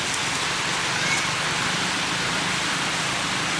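Steady outdoor background noise with a constant low hum and no distinct events.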